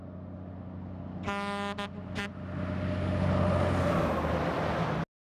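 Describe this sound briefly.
A heavy vehicle's engine rumble growing steadily louder.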